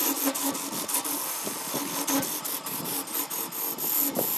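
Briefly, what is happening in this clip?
Turning tool cutting the surface of a spinning wooden vase on a wood lathe: a continuous scraping hiss as shavings peel off, broken by frequent small clicks.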